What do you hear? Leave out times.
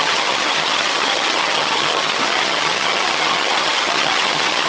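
Small mountain-stream waterfall falling in two cascades over rock: a steady, even rush of splashing water.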